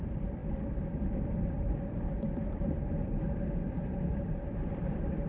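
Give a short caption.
Steady wind rushing over a handlebar-mounted camera on a bicycle at speed, with tyre noise on wet asphalt.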